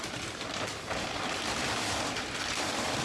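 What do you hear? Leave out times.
Plastic wrap crinkling and crackling as it is pulled and peeled off a compressed memory foam mattress, with scattered sharp clicks.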